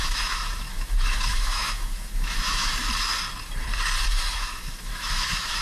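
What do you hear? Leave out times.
Skis carving turns on packed snow.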